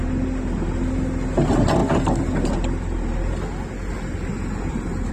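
JCB 3DX backhoe loader's diesel engine running steadily while the backhoe digs wet river sand, with a cluster of sharp clanks about one and a half seconds in and a single knock near the end.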